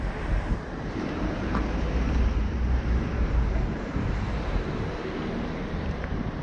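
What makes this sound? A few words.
wind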